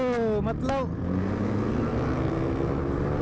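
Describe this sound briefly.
Yamaha R15 V3's single-cylinder engine running under way, its pitch climbing and dropping back in steps as it accelerates through the gears.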